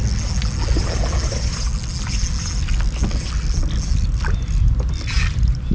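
Steady low rumble of water and wind around a bass boat, with scattered clicks and light knocks from rod-and-reel handling on the deck. The sharpest knock comes near the end.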